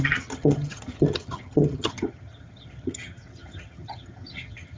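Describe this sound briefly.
Hand kneading and squeezing sticky bread dough in an enamel bowl.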